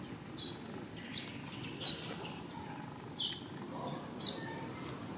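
A series of short, high-pitched chirping calls, some sweeping up or down in pitch, about eight in all. The two sharpest come nearly two and four seconds in, over a steady low outdoor hum.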